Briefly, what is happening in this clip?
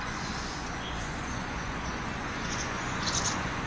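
Insects chirping in repeated short, high-pitched pulsed bursts over a steady outdoor background hum.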